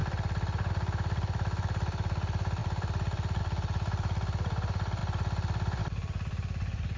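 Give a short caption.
Small engine-driven water pump running steadily with a fast, even chugging.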